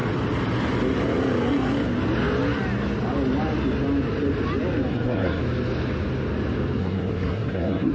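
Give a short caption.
DIRTcar UMP Modified race cars' V8 engines running at speed around a dirt oval as the field laps past. The sound holds steady throughout, with voices over it.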